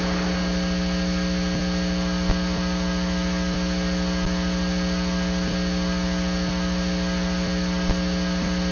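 Steady electrical mains hum, a constant buzz with many overtones and a few faint ticks, unchanging throughout.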